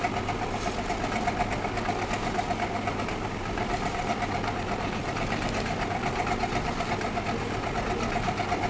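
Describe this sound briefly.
Steady mechanical hum of a small motor running, with a thin steady tone over it.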